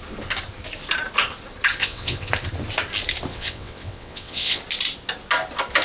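Scattered light metal clicks, taps and short scrapes as the exhaust hanger bolt, washers and rubber bushes are worked into place by hand, with a socket extension set on the hanger bolt near the end.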